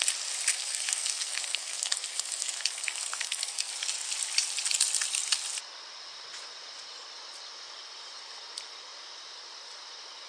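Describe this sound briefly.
Eel-tail catfish fillets frying in hot oil in a small pan on campfire coals: a dense, crackling sizzle with sharp spits and pops.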